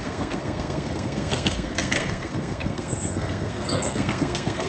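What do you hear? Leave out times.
Busy airport terminal hall: a steady murmur of voices and the low rumble of suitcase wheels rolling on a hard floor, with a few sharp clicks.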